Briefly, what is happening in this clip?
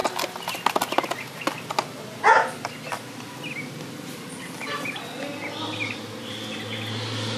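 A mass of inch-long juvenile freshwater crayfish clicking and clattering as they are scooped by hand and let fall back into a plastic tub.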